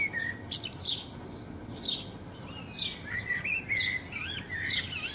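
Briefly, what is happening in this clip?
Small garden songbirds chirping and twittering.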